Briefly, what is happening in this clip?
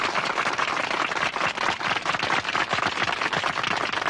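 A crowd applauding, many hands clapping at a steady level.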